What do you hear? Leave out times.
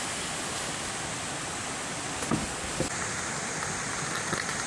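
Meat sizzling on a small charcoal grill.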